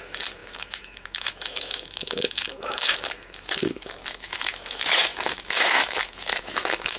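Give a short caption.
Foil trading-card booster-pack wrapper being torn open and crinkled by hand: a dense run of crackles.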